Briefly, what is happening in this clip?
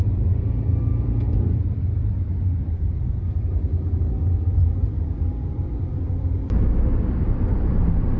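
Steady low rumble of a car's engine and tyres heard from inside the moving cabin.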